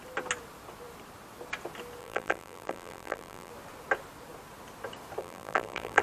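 Irregular sharp plastic clicks and light knocks as a Mercedes-Benz W203 rear door lock and its release cables are handled and fitted inside the bare door shell, about ten in six seconds.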